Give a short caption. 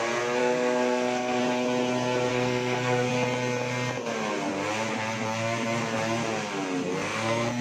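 Motor vehicle engines revved hard and held at high revs, the pitch dropping and climbing again several times as the throttle is let off and opened back up.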